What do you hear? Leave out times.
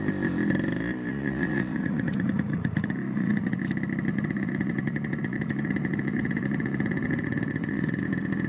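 Yamaha RX100's 98 cc air-cooled two-stroke single-cylinder engine running.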